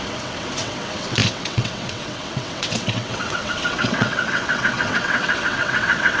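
Plastic beads clicking faintly as the beaded piece and its nylon thread are handled, with one sharper click about one and a half seconds in. From about halfway on, a faint steady high whine sounds beneath the clicks.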